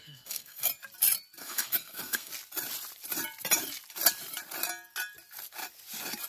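Irregular metallic clinks, taps and scrapes, a dozen or so short knocks, a few of them ringing briefly, like metal utensils or small hard objects knocking against a metal container.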